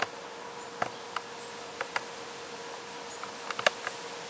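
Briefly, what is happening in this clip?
About a dozen sharp, irregular clicks and ticks over a steady hiss with a faint hum.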